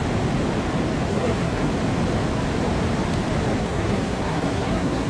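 Manavgat River pouring over a wide, low waterfall and through rocky rapids: a steady, even rush of water.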